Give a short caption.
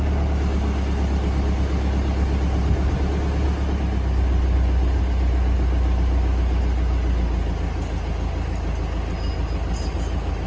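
Manitou M26.4 rough-terrain forklift's diesel engine running steadily, rising in speed now and then as the hydraulics raise and lower the mast.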